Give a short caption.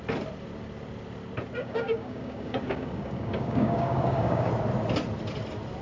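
Kubota mini excavator working in burnt scrap metal.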